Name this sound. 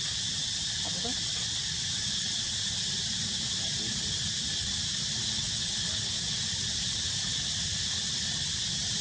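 ambient noise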